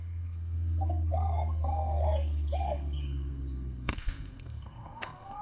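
A bird calling with four short harsh notes, then a single sharp air rifle shot about three and a half seconds in. A fainter second crack and a rising whistled bird note follow near the end.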